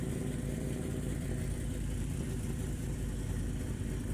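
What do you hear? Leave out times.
Hot-rodded finned station wagon's engine running near idle as the car rolls slowly, a loud, steady low rumble with a fast even pulse from the exhaust.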